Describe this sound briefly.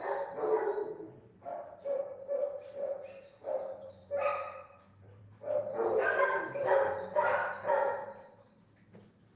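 Shelter dogs barking in a kennel room, in runs of rapid barks broken by short pauses, with a few higher-pitched yelps.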